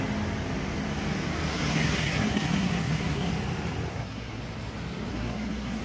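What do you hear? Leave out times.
Road traffic: vehicle engines passing close by, rising and fading over a steady low rumble.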